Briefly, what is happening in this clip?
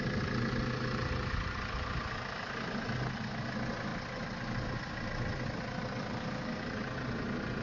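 2007 Hyundai Porter double cab's 2.5-litre diesel engine idling steadily, heard close up at the open engine bay.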